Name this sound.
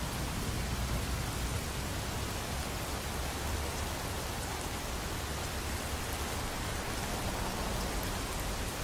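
rain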